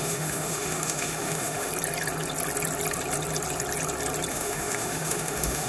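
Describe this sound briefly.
Kitchen tap running into a stainless steel sink and plastic tub, a steady splashing hiss.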